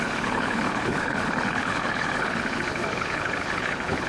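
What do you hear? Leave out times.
A boat engine running steadily under a constant hiss.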